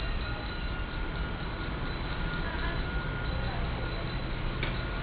Wufu Rd., Luzhu Dist. - Altar and traffic sound
Altar and traffic sound, Dog sounds
Taoyuan City, Taiwan